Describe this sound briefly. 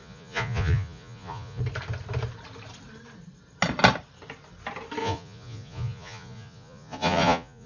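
Dishes and cutlery being washed by hand in a sink: repeated clinks and clatters of plates, cups and spoons, with water splashing.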